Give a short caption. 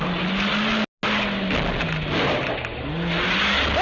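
Car engine running and revving during a roadside struggle, picked up close on a police body-worn camera.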